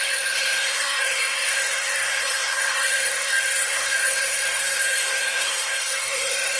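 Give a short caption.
Dremel rotary tool with a sanding drum running at a steady high speed, a constant whine, as it sands and rounds off the edges of EVA foam.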